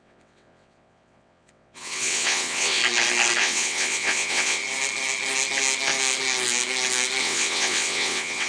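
Handheld electric rotary tool starts about two seconds in and runs at a steady high speed for about seven seconds, its small bit grinding inside a copper pipe fitting, then stops. It is scouring the varnish-like coating off the copper as surface preparation before soldering.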